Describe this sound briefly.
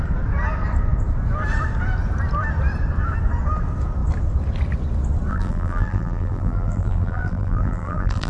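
A flock of geese honking.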